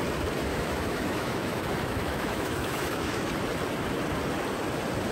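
Steady hiss of ocean surf, with wind buffeting the microphone in an uneven low rumble.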